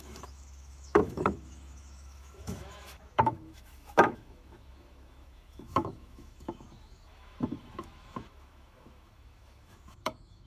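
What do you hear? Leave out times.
Old wooden planks knocked and set down on a wooden bench, a few separate irregular knocks.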